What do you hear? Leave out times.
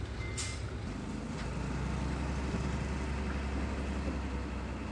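Diesel engines of a dump truck and bulldozer running and changing pace as they work soil.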